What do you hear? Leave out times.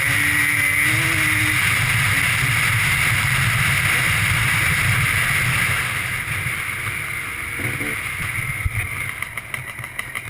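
Honda 250 two-stroke off-road engine running under throttle with the pitch rising and falling, heard with wind rush on a helmet-mounted microphone.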